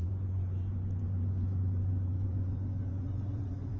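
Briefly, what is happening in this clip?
Van engine and road noise heard from inside the cab while driving.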